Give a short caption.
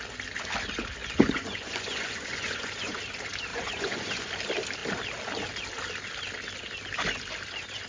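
Water pouring and trickling, with scattered light knocks.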